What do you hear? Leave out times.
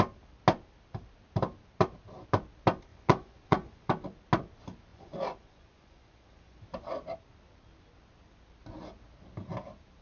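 Knife chopping food on a cutting board.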